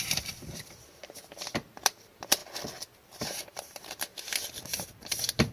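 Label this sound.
plastic card sleeve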